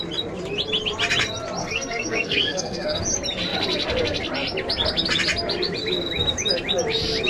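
A chorus of caged songbirds chirping, many short quick notes overlapping, with a couple of fast buzzy trills, over a low background murmur.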